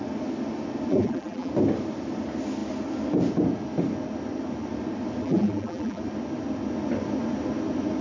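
A stylus tapping and knocking against an interactive whiteboard screen during handwriting: about seven short, dull taps over a steady background hum.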